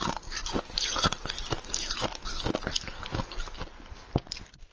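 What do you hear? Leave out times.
Ice chunks coated in matcha powder being bitten and chewed: a fast, uneven run of crisp crunches.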